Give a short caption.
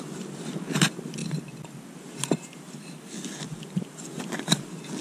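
A serrated steel hand digger cutting and scraping into turf and soil, with irregular sharp crunches as it slices through roots and earth.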